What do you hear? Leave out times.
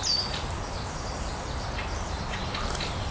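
Thrushes calling in several bursts of quick, high, curved notes.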